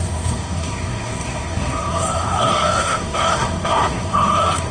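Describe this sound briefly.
A hen clucking.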